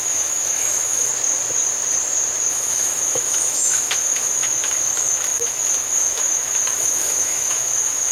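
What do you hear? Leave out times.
Insect chorus singing in the woods: one steady, high-pitched, evenly pulsing drone that does not let up.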